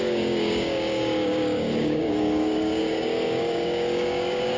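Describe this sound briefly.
Limited Late Model stock car's V8 engine heard from inside the cockpit at racing speed.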